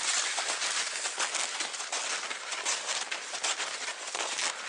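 Steady crunching, crackly hiss of a climber walking on snow on a glacier, footsteps and gear rustling close to the microphone, with irregular louder crunches.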